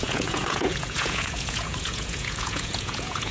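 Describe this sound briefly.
Water from a garden hose running and splashing over a petrol brush cutter as it is washed down, with a few sharp knocks as the machine is handled.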